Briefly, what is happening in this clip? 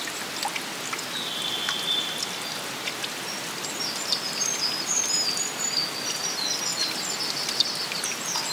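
Steady rain pattering in a forest, with the hiss of running water beneath.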